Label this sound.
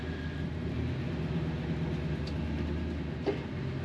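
van engine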